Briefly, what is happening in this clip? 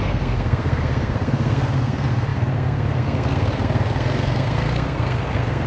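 Small motor scooter engine running steadily while riding along a road, with road and wind noise over it.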